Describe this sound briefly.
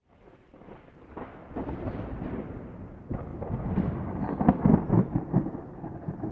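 A long roll of thunder.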